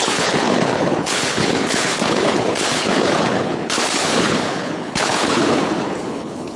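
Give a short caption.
A rapid volley of shotgun blasts from several hunters firing at once.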